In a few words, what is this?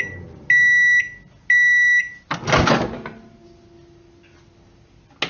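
microwave oven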